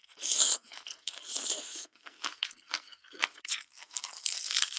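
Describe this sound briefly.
Close-miked eating sounds.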